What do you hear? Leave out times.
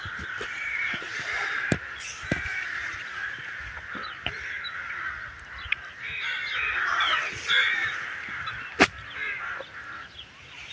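Crows cawing faintly over a quiet outdoor background, with a few sharp clicks.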